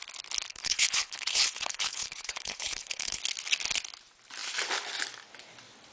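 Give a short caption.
Foil trading-card pack wrapper crinkling and crackling as it is handled.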